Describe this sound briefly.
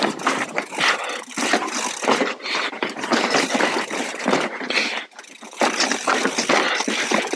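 Mountain bike riding down a rocky trail: tyres on stones and a steady run of rattles and knocks from the bike.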